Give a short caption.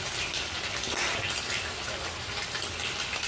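Ham and an egg frying in skillets on a gas stove: a steady sizzle full of small crackling pops.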